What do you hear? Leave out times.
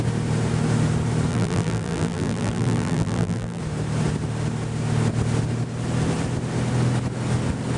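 Motorboat engine pulling a hydrofoil rider up out of the water.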